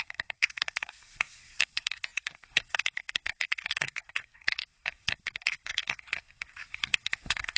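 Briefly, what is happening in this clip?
Skis sliding and scraping over snow, heard close up through a body-worn action camera: a dense, irregular crackle of sharp clicks.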